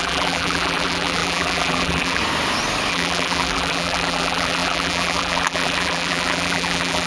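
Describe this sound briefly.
Heavy-haulage truck's diesel engine running steadily as it creeps forward pulling a long load on a trailer.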